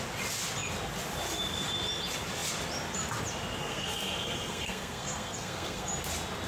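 Room noise with faint, short bird chirps and a few light metallic clicks as loose nuts and bolts are gathered from a tiled floor.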